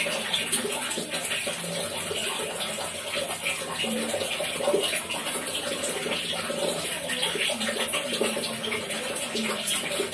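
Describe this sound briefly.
Water dripping and splashing in a dense, steady run of drops, without a break.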